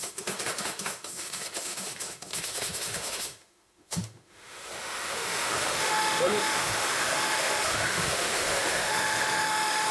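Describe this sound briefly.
A whisk beating batter in a stainless steel bowl.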